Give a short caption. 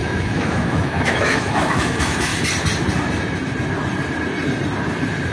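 Freight train's open-top gondola wagons rolling past close by: steel wheels on rail making a steady low rumble with a few sharp clacks, over a steady high whine.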